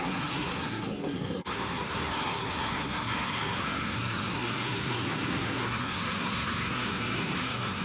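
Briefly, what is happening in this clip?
Riding lawn mower's small gasoline engine running steadily as it drives over rough ground.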